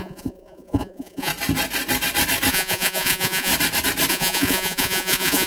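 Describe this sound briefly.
Raw potato rubbed fast up and down against the fine holes of a metal box grater, giving quick, even rasping strokes. A couple of knocks come first.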